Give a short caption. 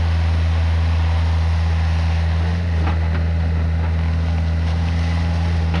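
Case CX50B mini excavator's diesel engine running steadily under load as the machine slews and works its boom and arm.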